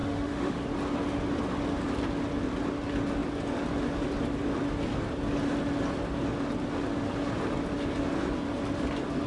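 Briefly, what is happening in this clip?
Grimme Maxtron 620 self-propelled sugar beet harvester running while lifting beet: a steady, unbroken drone of engine and lifting machinery with a constant hum.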